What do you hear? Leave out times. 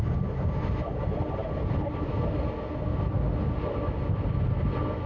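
Wind buffeting the microphone over a low rumble.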